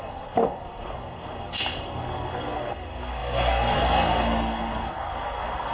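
Hand work in a car's engine bay: a sharp knock about half a second in, then two short metallic clicks, over a steady low rumble that swells for a couple of seconds in the middle.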